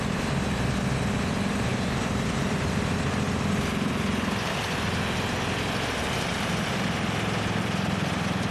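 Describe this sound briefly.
Large electric-motor-driven drum wood chipper running steadily, with an excavator's diesel engine running alongside, making a continuous loud machinery din with a steady low hum.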